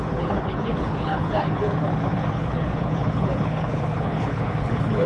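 Heavy truck's diesel engine running at a steady drone as the truck drives, with voices over it.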